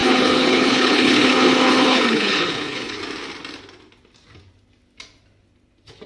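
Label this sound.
blender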